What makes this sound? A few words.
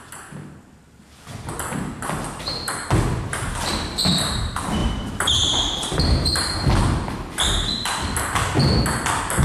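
table tennis ball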